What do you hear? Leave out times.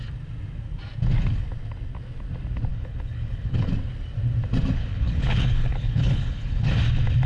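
Wild mouse roller coaster car running along its steel track, with a steady rumble and frequent knocks and rattles that come in louder surges.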